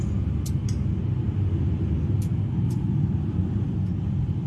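Haier microwave oven running with a steady low hum, a metal pan heating inside it, with a few faint sharp ticks over the hum.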